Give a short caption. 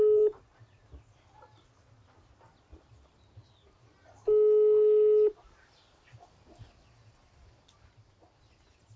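Outgoing call ringing on a smartphone's loudspeaker.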